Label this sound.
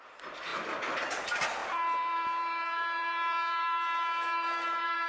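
train horn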